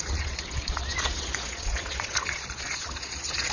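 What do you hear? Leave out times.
Water trickling and splashing from a hand-pumped outdoor foot-washing fountain as its lever is worked.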